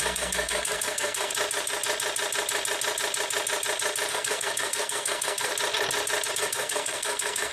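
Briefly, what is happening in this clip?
Small homemade single-cylinder model engine built from plumbing parts, running steadily on its new homemade carburetor with a rapid, even firing beat.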